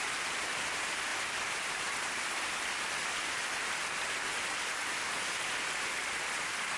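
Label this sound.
applause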